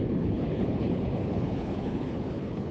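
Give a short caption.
Surf breaking and washing up a sandy beach, with wind buffeting the microphone as a steady low rumble.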